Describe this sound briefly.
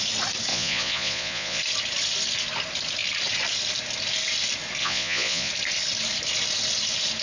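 Kitchen tap running cold water into the sink as raw pork spare ribs are rinsed under it, with a steady rush broken by uneven splashes.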